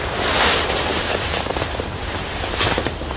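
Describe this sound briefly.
A person's quiet, scattered footsteps and the rustle of clothing and backpack while moving carefully.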